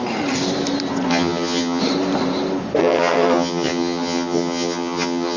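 Small metallic clinks and knocks of gloved hands working on parts in a tractor's engine bay, with a louder burst of scraping, rustling noise about halfway through.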